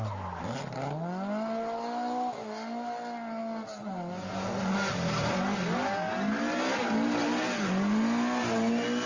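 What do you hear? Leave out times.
Rally car engine revved hard, its pitch climbing and falling again and again, with sudden drops as the throttle is lifted, and tyres squealing.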